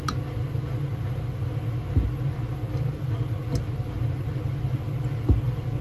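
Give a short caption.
Scattered light clinks and taps of a spoon, bottles and a stainless steel bowl as sauces are spooned over raw chicken wings.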